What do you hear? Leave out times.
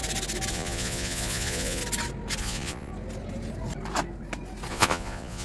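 Sandpaper, a piece cut from a sanding belt, rubbed by hand back and forth over a painted RC plane wing to sand the paint back, making a steady scratchy hiss that breaks off briefly several times.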